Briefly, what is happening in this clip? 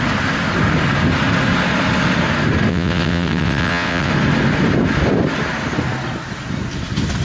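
A 1991 Buick Reatta's 3.8-litre V6 runs at low speed as the car drives up and stops close by. It grows louder as it nears and holds a steady low hum.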